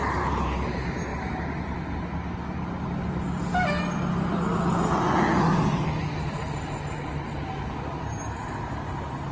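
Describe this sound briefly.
Fire trucks' diesel engines idling with a steady low hum.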